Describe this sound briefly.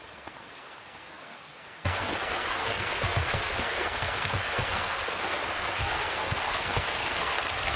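Running water of a creek, a steady rushing with no other clear sound.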